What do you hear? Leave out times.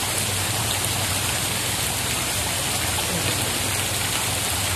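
Steady rushing hiss of water, even and unbroken, like falling water or rain.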